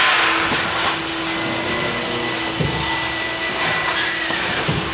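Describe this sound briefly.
Steady machinery noise of an automated press line worked by industrial robot arms: a continuous noisy din with a constant hum.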